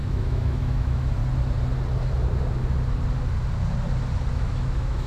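Steady low mechanical drone, an engine or machine running evenly, with no change in pitch.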